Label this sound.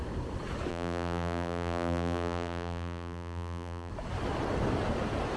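ocean waves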